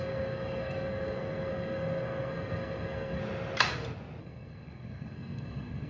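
Multipro MIG/MMA/TIG 160A-SC inverter welder running with a steady whine and fan hum. About four seconds in, a sharp click as the 4-amp miniature circuit breaker trips under the welding load on a 900-watt supply, and the whine falls away as the machine loses power.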